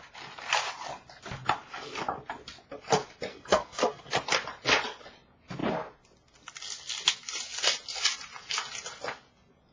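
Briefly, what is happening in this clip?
Trading-card packs being torn open and cards and box handled: crinkling of foil wrappers with sharp clicks and taps.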